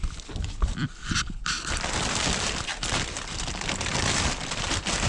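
Plastic bag crinkling and rustling as stacks of paper timetables are pushed into it. It is sparse at first and turns into a dense, continuous crackle from about one and a half seconds in.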